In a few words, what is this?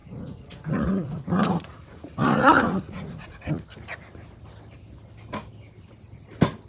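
puppy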